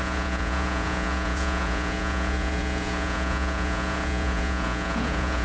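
Low, steady electrical mains hum with a buzz of many evenly spaced overtones, typical of a live microphone and sound-system chain left open. One faint click about one and a half seconds in.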